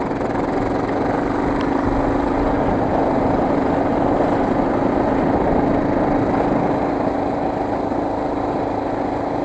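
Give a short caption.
Enduro motorcycle engine running steadily under way, with wind noise over the onboard microphone.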